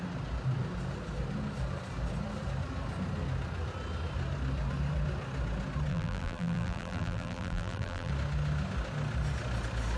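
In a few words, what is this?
tractor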